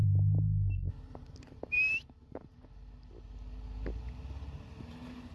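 An off-road vehicle's engine runs steadily, then drops off about a second in. About a second later comes a short, loud, slightly rising whistle, followed by scattered light clicks over a faint idle.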